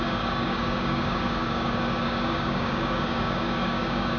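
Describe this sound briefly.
Steady hum of a fan-driven bench machine.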